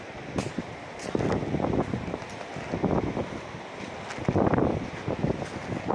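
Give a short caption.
Wind buffeting the microphone in uneven gusts while walking.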